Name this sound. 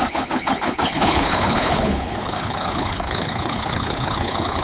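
diesel engine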